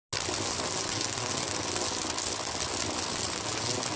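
A steady hissing, crackling noise that cuts in abruptly about a third of a second in, after dead silence.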